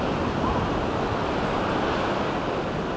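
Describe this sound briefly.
Small sea waves breaking and washing up a sandy shore: a steady surf hiss, with wind on the microphone.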